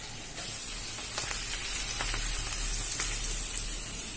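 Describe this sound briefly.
Carne de sol frying in a pan.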